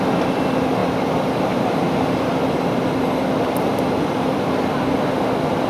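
Steady, even outdoor din with a faint low hum and an indistinct murmur of voices.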